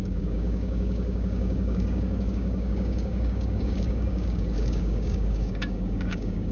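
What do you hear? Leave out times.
Pickup truck driving on a rutted dirt road, heard from inside the cab.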